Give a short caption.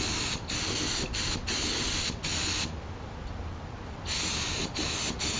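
HVLP spray gun hissing as it sprays black acrylic enamel onto steel wheels.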